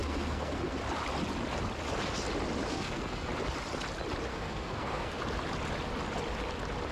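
Steady rush of fast-flowing creek water close to the microphone.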